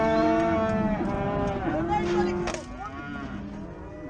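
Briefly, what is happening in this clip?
Cattle mooing.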